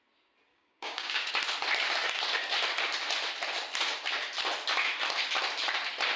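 A group of children applauding, many hands clapping at once. The clapping starts suddenly about a second in after near silence.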